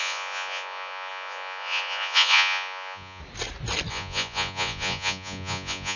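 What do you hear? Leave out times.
Fingers rubbing across a ripe sunflower head, loosening the seeds.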